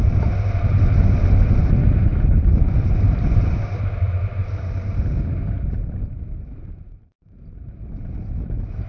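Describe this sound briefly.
Airflow buffeting the microphone of a camera mounted on a hang glider in flight: a loud, low rushing wind noise.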